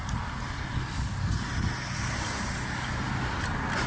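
Road traffic on a busy multi-lane street: a steady hiss of tyres and engines that swells from about halfway through, as if a vehicle is drawing near, over a low rumble.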